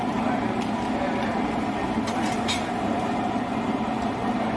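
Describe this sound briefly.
Crab masala gravy boiling hard in a steel pan over a high gas burner flame. A loud, steady rushing bubble with a few small pops and clicks.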